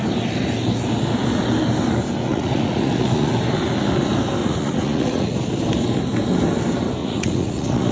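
Hose-fed LPG flame gun burning with a steady rushing roar as its flame is swept along the foot of a wall, flame-disinfecting the shed.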